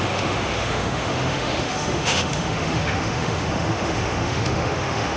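Steady outdoor background noise, a low hum under a hiss, with one brief click about two seconds in.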